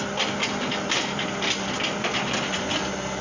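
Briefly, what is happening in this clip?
Sumitomo excavator's diesel engine running steadily, its note shifting up and down as the log grapple works. Scattered sharp wooden knocks come from rubberwood logs being gripped and clattering together.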